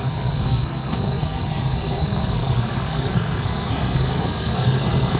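Electric motor of an atta chakki (stone flour mill) running steadily, driving the millstones through freshly fitted V-belts: an even mechanical rumble with a constant high whine over it.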